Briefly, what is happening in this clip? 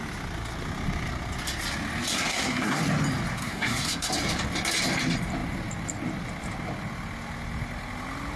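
A three-ton light truck's engine revving in surges as the truck climbs a steep ramp onto a lowbed trailer, its pitch rising and falling several times.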